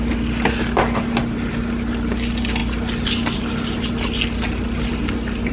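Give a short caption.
Close-up eating sounds of fried chicken and pizza: scattered short smacks and bites of chewing, a few of them sharper, over a steady low hum.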